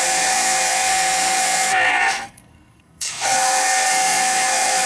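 Electric pressure washer spraying: the hiss of the water jet over the steady whine of the motor and pump. About one and a half seconds in it cuts out as the trigger is released and the automatic shutoff stops the motor. About a second later it starts again when the trigger is pulled.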